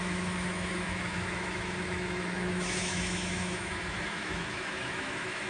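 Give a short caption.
CNC milling machine's spindle and end mill cutting a metal block, likely aluminium, under flood coolant spray, a steady machining noise.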